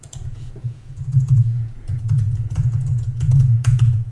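Typing on a computer keyboard: irregular runs of quick keystrokes, each with a low thud, starting just after the beginning.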